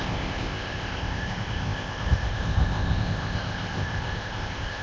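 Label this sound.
diesel train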